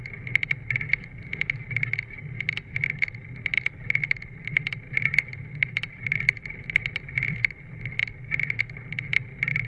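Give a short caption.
Bicycle riding uphill, heard from a camera mounted on the handlebars: a steady hum of tyres on the coarse road, with frequent small irregular clicks and knocks throughout.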